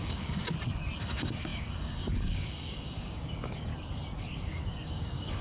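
A few sharp knocks and splashes in the first two and a half seconds from a styrofoam cooler of water holding live bluegill and shellcracker, as a hand reaches in among the fish. Steady low outdoor noise runs underneath.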